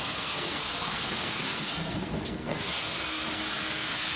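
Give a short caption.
Bagnall industrial saddle-tank steam locomotive venting steam with a loud, steady hiss as it moves slowly along.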